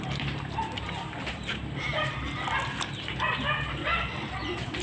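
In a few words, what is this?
dog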